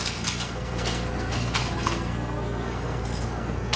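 Scattered metallic clinks and clicks of coins (quarters) being handled, the sharpest near the end, over a steady low hum of laundromat machines.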